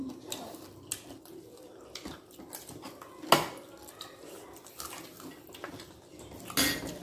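Spoons and fingers working on ceramic plates during a meal: scattered small clicks and taps, with one sharp, louder clink about three seconds in and another near the end.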